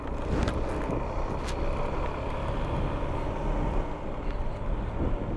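Motorcycle engine running while riding over an unpaved road, with steady road and wind noise and a few short knocks.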